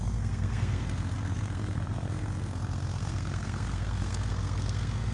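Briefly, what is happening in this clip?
Tractor diesel engine running at a steady speed, a low even drone.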